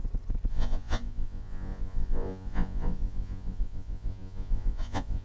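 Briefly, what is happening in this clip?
Handling noises as collector's-edition items are moved about on a table.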